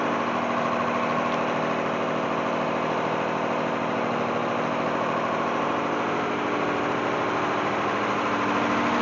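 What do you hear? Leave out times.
Detroit Diesel 6-71 inline-six two-stroke diesel idling steadily, freshly cold-started without ether or starting fluid.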